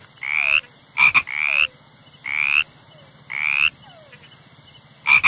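Frog croaking: a series of short calls, each rising in pitch, about one a second. Some of them open with a sharp rattling pulse.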